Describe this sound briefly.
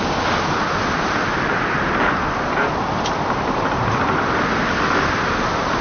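Ship at sea in a storm.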